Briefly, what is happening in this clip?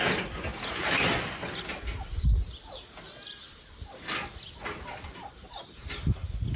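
Scraping, rattling and knocks of a rusty corrugated metal sheet and a wooden plank being handled and propped against a cinder-block wall, in several bursts.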